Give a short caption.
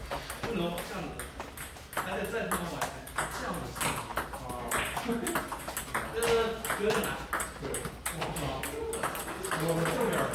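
Table tennis multiball drill: ping-pong balls fed in quick succession and struck with paddles, each ball clicking off the bat and bouncing on the Stiga table in a rapid, unbroken run of hits.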